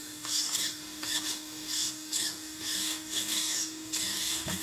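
RC car steering servo whirring in short bursts, two or three a second, as the controller's stick swings the front wheels back and forth.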